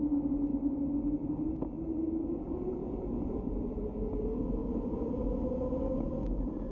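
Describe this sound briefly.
Wind rushing over the microphone of a camera on a moving bicycle, with the hum of its tyres rolling on asphalt; the hum's pitch rises and falls slowly.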